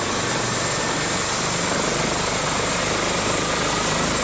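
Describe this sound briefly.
Airbus H145 (EC145 T2) helicopter running on the ground with its main rotor turning.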